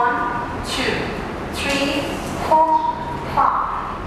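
A woman's voice counting out the dance beats aloud, one short word roughly every second.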